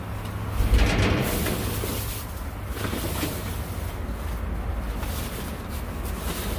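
A thump about a second in, then rustling and handling noise over a steady low rumble.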